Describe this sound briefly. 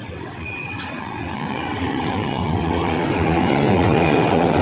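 Street traffic heard from a moving bicycle.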